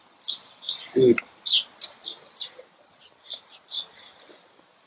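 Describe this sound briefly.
Small birds chirping in short, scattered calls.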